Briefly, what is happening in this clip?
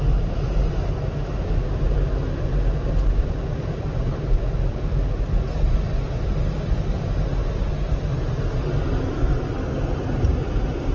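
Steady low rumble of a moving car's road and engine noise, heard from inside the cabin.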